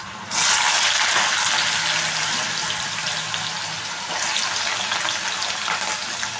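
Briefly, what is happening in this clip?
Raw potato cubes, drained from salted water, frying in hot oil in a black iron kadai.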